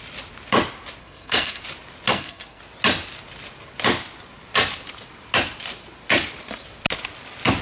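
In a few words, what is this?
chopping bamboo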